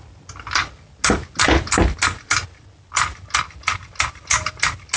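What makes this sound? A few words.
seatbelt retractor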